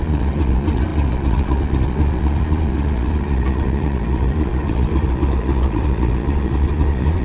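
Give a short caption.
A heavy engine idling steadily: a deep, unchanging hum with no revving.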